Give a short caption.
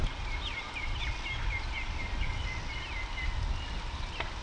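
Outdoor ambience with a steady low rumble.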